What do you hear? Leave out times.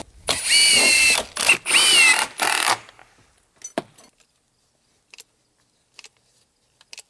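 Cordless drill driving screws through a wood block into the door framing.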